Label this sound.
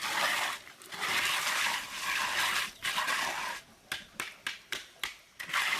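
trowel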